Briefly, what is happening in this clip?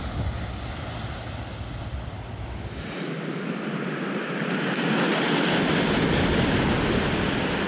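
Surf on a sandy beach: waves breaking and washing up the shore.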